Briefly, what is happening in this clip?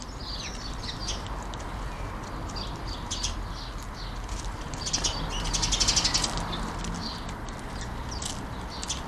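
A flock of house sparrows chirping busily, many short overlapping chirps with a few louder spells, along with wing flutters as birds fly in and out.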